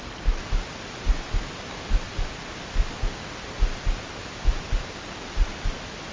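Low double thumps, about one pair a second, of the angler's steady lure retrieve with rod and reel transmitted through the chest-mounted camera, over a faint hiss of wind and water.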